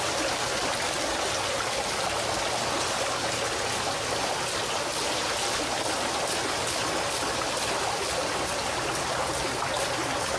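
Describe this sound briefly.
A water fountain bubbling up in a stone basin.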